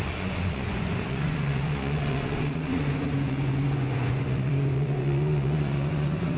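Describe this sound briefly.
Sports car engines in a slow procession going by, exhaust notes swelling and fading as each car passes.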